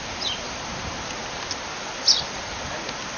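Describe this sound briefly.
A small songbird calling.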